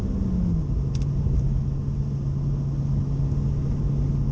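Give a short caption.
Car engine and road noise heard from inside the cabin while driving: a steady rumble with an engine hum that climbs slowly.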